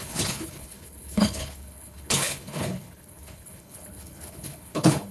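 Washing up at a stainless steel kitchen sink under a running tap: a plastic colander and a knife knocking and clattering against the sink about five times.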